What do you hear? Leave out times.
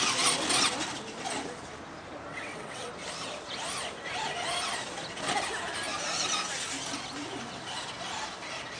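Traxxas Slash radio-controlled short-course truck driving over dirt, its motor and drivetrain whining in surges as it speeds up and slows down.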